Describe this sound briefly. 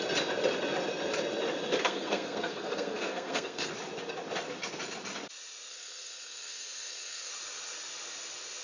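Small park-railway train's open wagons rolling past on the narrow-gauge track, wheels clicking and rattling over the rail joints.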